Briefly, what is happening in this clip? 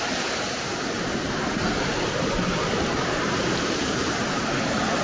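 Steady rush of running water, a stream or small waterfall.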